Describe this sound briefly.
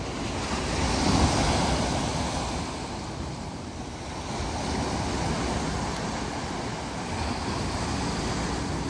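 Pacific Ocean surf breaking and washing over shoreline boulders.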